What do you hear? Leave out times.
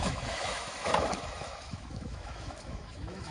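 Wind buffeting the microphone outdoors, a low uneven rumble, with faint voices in the background.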